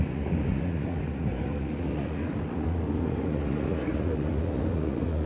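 Jet airliner taking off: the CFM LEAP-1B engines of a Boeing 737-8 MAX at takeoff thrust, a steady low rumble as it climbs out.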